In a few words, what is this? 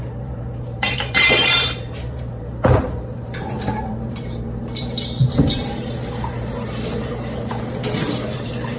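can opener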